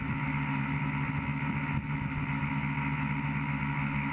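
Tricopter's three electric motors and propellers buzzing steadily in flight, picked up close by the camera on board, a constant drone with a high whine on top.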